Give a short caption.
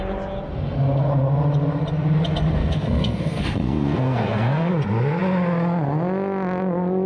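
Rally cars at full throttle through a tight bend: engines revving high, pitch climbing and dropping with quick gear changes, tyres squealing as the cars slide out of the corner.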